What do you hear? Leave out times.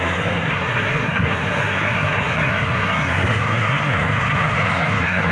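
Diesel engine of a LiuGong crawler bulldozer running steadily while it works the ground with its blade.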